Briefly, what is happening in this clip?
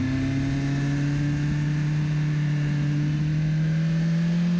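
BMW S1000RR's inline-four engine heard on board while riding.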